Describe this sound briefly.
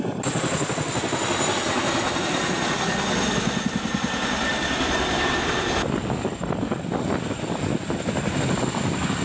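Boeing CH-47 Chinook tandem-rotor helicopter hovering low, a steady rapid rotor chop under a high, constant turbine whine.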